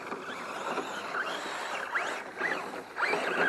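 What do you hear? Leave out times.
A radio-controlled scale truck's small electric motor and gears whining in uneven bursts as it is driven, the pitch rising and falling with the throttle.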